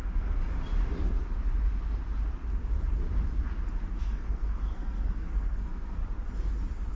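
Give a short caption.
A steady low hum.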